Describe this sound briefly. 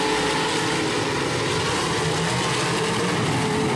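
Dirt-track Modified race cars' V8 engines running hard in a heat race.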